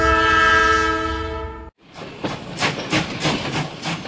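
Train horn sounding one steady chord for about two seconds and cutting off suddenly, followed by the rhythmic clatter of a train's wheels over the rail joints, about four clicks a second.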